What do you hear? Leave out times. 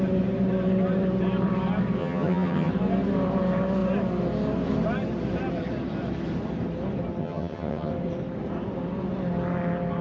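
2.5-litre stock racing hydroplanes running flat out, a continuous engine drone whose pitch slowly rises and falls as the boats race around the course.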